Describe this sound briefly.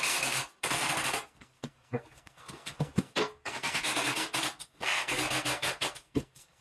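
Thin hardboard and melamine panels being handled and slid across the particleboard edges of a flat-pack wardrobe carcass.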